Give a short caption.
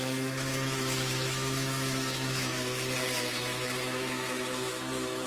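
Ruris RXi 3000 cordless battery lawn mower running under load while cutting grass.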